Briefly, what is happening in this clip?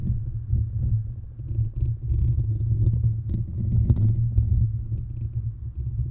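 Fingertips and nails scratching and rubbing on the metal mesh grille of a Blue Yeti microphone, heard up close as a continuous low rumble that swells and fades, with scattered sharper clicks.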